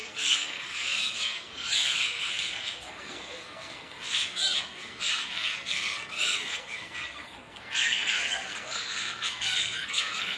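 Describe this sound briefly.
A dense, continuous chorus of shrill squawks and screeches from many caged birds, parakeets among them. It thins out briefly.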